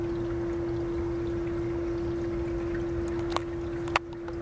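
Steady noise of running water with a constant hum, broken by two sharp clicks a little over halfway through, the second one the louder.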